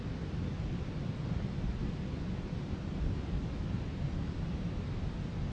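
Steady wind noise on the microphone: a low, uneven rumble under an even hiss.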